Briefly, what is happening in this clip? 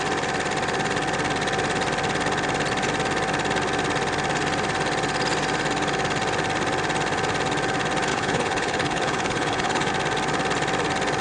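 Steam train running at an even pace: a constant mechanical drone with a steady whine, without separate exhaust beats or changes.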